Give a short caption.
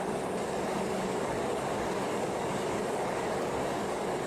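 A 1938 Austin 10's four-cylinder sidevalve engine running steadily at cruising speed, under loud, even road and wind noise.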